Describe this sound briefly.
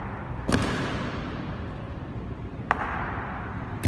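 Ceremonial honor guards' drill: five sharp cracks of boot stamps and rifle-butt strikes on the stone floor, each ringing out in a long echo through the hall. The last one is the heaviest.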